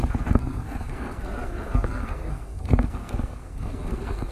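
Wind buffeting the microphone with a low rumble, mixed with irregular knocks, clicks and rustling from handling on a small boat.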